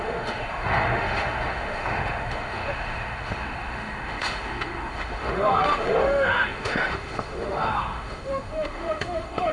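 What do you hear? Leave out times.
Voices of softball players talking and calling out across the field over steady outdoor ambience, with several sharp knocks.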